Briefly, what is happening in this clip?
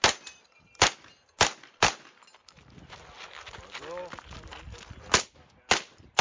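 Rapid competition gunfire from a rifle and a pistol.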